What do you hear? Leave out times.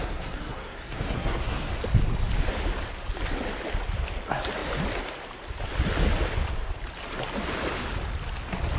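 Gusty wind buffeting the microphone over choppy lake water, small waves lapping and splashing against the rocky shore.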